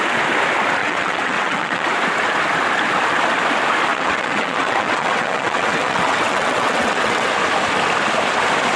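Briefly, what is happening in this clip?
Floodwater rushing through the slats of a broken bamboo footbridge, close up: a steady, even rushing.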